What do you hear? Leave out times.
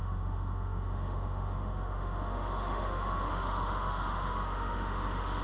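Farm tractor engine idling steadily, an even low running hum.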